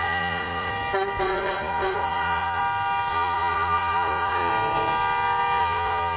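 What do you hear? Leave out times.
Semi-truck air horns sounding continuously, several horns held together in a steady chord over a low rumble.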